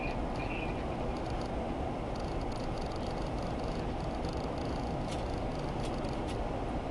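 Steady in-flight noise on a Boeing 737 flight deck during the descent: a loud, even rush of airflow over the nose and windshield with the engines' rumble beneath. A few faint ticks come between about five and six seconds in.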